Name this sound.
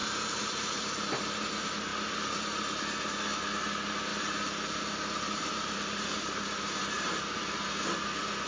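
band saw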